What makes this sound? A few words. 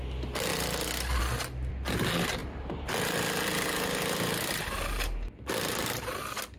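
impact wrench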